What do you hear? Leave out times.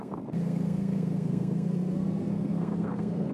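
Small motorcycle engine running steadily while riding, with wind noise on the microphone.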